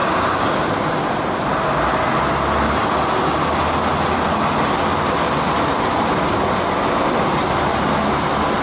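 Steady road traffic noise with the low rumble of a vehicle engine passing below, strongest about two and a half to four and a half seconds in.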